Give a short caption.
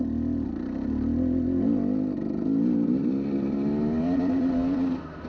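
KTM 300 XC two-stroke dirt bike engine revving up and down through the throttle as the bike rides over a rocky trail, dipping briefly several times.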